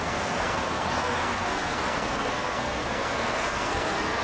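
Steady city traffic noise at a busy intersection: cars passing, a continuous hum of engines and tyres with no single vehicle standing out.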